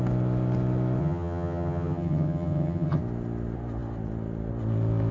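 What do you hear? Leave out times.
TVS Apache RTR 200 4V's single-cylinder engine under way, climbing in pitch under throttle.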